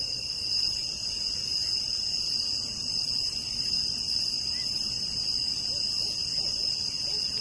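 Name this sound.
sizzling food, insects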